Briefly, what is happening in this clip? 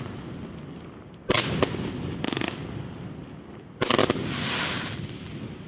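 Folkor "Lucks Out" 88-shot firework cake firing.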